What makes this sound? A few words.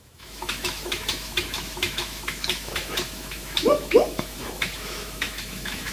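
cat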